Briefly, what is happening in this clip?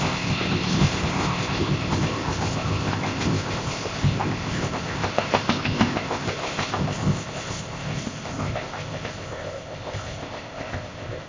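Freight train's container flatcars rolling past on the rails in a steady rumble and clatter.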